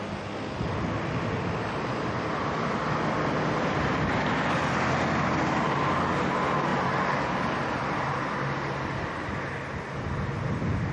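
City street traffic with a small hatchback car driving past; its engine and tyre noise swells about halfway through, then fades.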